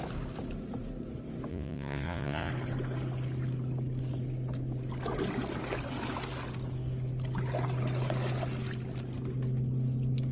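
Electric trolling motor on a fishing kayak running with a steady low hum that stops suddenly near the end, with water washing along the hull.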